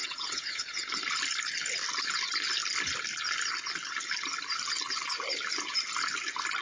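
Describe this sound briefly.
Water from a rubber garden hose pouring and splashing into a shallow fabric-lined pond over gravel.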